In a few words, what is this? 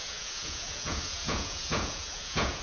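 hammer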